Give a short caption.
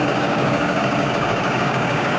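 XY-OQ-7000A automatic napkin tissue folding machine running steadily: a continuous mechanical noise from its rollers and folding mechanism, with a faint hum and no breaks.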